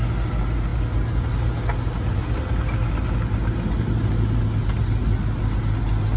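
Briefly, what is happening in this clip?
Diesel engine of heavy earthmoving machinery running steadily, a continuous low engine sound with no sharp events.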